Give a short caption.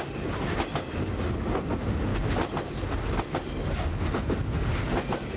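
Freight flatcars of a long CSX train rolling past: a steady rumble of wheels on rail with repeated clacking as the wheels cross rail joints.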